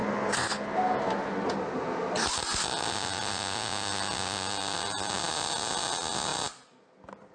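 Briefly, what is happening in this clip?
MIG welder tack and stitch welding a sheet-steel patch panel: a crackling, frying buzz.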